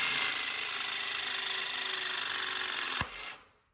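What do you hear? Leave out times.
Battery-powered press tool running a press cycle on a 15 mm Conex B-press copper fitting.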